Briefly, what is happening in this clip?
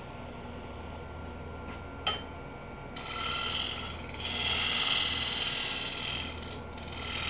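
Wood lathe running with a steady high-pitched whine and a low hum.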